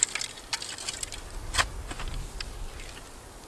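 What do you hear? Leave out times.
A long-handled steel digging spade jabbed down into the bottom of an augered post hole again and again, cleaning out loose soil.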